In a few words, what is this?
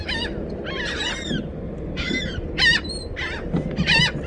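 seabirds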